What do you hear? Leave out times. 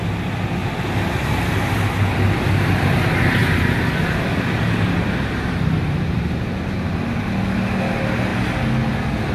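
Steady hum of motor vehicle engines, swelling and fading as traffic passes.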